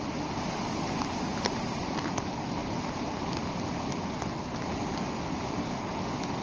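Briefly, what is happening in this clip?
Whitewater river rapids rushing steadily, with a few short sharp clicks over the top.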